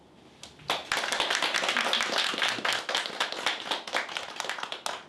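Small audience applauding. The clapping starts about a second in and dies away near the end.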